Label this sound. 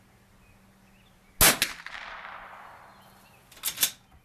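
rifle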